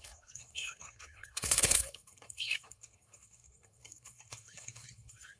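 Budgerigars giving short, scattered high chirps, with a loud brief rustling knock about two seconds in.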